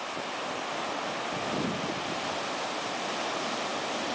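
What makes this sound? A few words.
foghorn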